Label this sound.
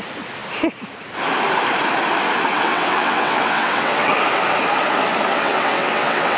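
stream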